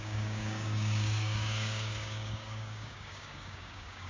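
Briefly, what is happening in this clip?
A motor vehicle passing on a wet, slushy road.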